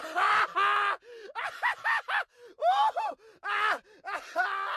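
A high-pitched voice making a string of short wordless cries, each rising and falling in pitch, in quick groups with brief gaps between them.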